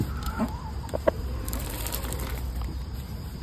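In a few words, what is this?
chicken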